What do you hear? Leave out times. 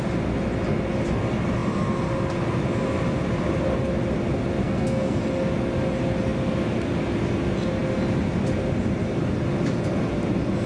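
Interior running noise of a CAF Class 331 electric multiple unit at speed: a steady rumble of wheels on track, with a steady hum throughout.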